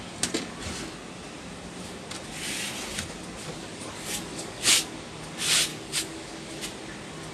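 Steady low hum with several short hissy noises over it, the loudest two about four and a half and five and a half seconds in.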